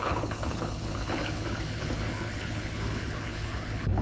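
Cola poured from a plastic bottle into a glass of ice at the start, then the soda fizzing in the glass as a steady hiss. A single sharp knock on the table about four seconds in.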